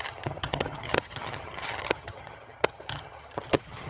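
Aerial fireworks bursting overhead: a string of sharp bangs at irregular intervals, with a crackling hiss between them.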